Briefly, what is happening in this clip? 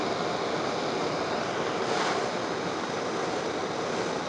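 Handheld gas torch burning with a steady, even hiss as its flame heats the blades of pruning shears to sterilise them.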